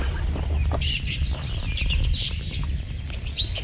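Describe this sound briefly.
Wooden pestle pounding snake meat into a paste on a stone.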